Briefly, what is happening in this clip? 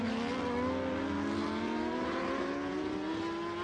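World Superbike 1000cc racing motorcycles accelerating hard past one after another, each engine's pitch rising in repeated sweeps broken by quick upshifts.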